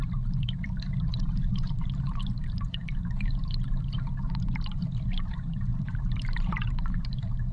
multilayered recording. piece of concrete block with naked armature in the river. contact microphones on the armature. at the same time on the same place: hydrophone in the river.
Utenos rajono savivaldybė, Utenos apskritis, Lietuva, 29 November 2019